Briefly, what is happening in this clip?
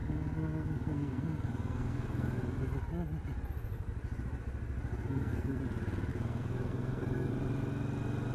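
Motorcycle engine running while the bike is ridden slowly along a street.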